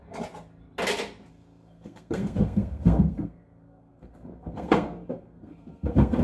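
Kitchen handling sounds: a run of knocks, thuds and clatters as containers are picked up and set down and a plastic tub of butter spread is handled, with a longer spell of low thuds and rattling a few seconds in.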